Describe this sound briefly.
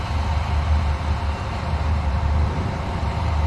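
Diesel engine of a high-reach demolition excavator running steadily as it works its crusher jaw into the rubble: a low, even drone.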